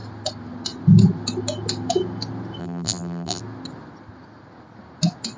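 Marker tip tapping and clicking on a writing board as letters are written: a quick string of light ticks over the first three or four seconds, then two more near the end, with a soft low thump about a second in.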